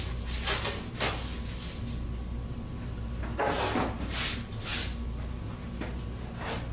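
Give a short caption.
Self-adhesive carpet squares being handled and pressed down by hand: a scattering of short rustling and scuffing sounds.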